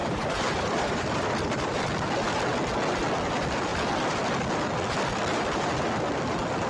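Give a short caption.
Loud, steady wind rush on a handheld phone's microphone while riding a motorcycle, the wind noise covering the motorcycle's engine and road noise.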